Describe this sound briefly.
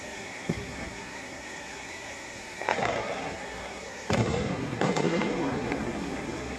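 Aerial fireworks shells bursting.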